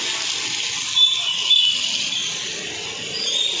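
Short high bird chirps, twice about one and a half seconds in and once more faintly near the end, over a steady hiss.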